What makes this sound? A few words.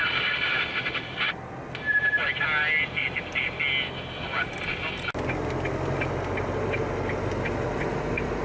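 car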